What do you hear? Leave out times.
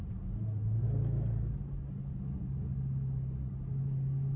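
Car engine and road noise heard from inside the cabin while driving.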